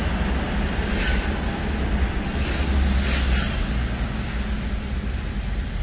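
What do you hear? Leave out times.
Steady low road and engine rumble heard from inside a moving car, with a few short hisses scattered through.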